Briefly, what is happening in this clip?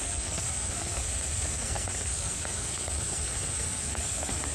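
Rain dripping and pattering on a wet wooden deck and surrounding trees, with scattered drops ticking irregularly over a steady high hiss and a low rumble.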